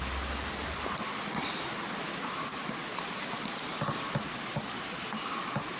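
Outdoor forest ambience: a steady hiss with short high-pitched chirps now and then and scattered faint ticks and taps.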